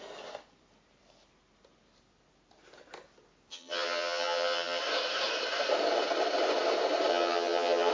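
Radio-controlled model tank's engine sound switching on with a click about three and a half seconds in, then running steadily and loudly with a buzzing, machine-like tone. Before that there is a short rustling burst at the start and a few faint ticks.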